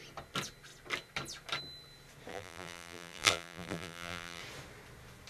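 Scattered clicks and knocks, the loudest about three seconds in, followed by a brief hiss.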